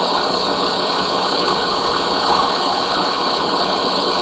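Electric stand mixer running steadily at speed, its beater creaming butter and sugar as eggs are beaten in.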